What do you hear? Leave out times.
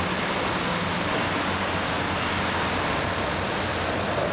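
Heavy diesel engines of an articulated dump truck and a mired tipper truck running steadily under load as the tipper is towed out of deep mud.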